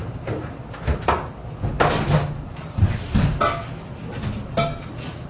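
A series of knocks and clatter of dishes and utensils being handled, the loudest about one and a half seconds in; two of the knocks, around three and a half and four and a half seconds in, ring briefly.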